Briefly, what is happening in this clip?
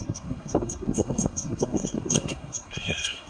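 American red squirrel calling.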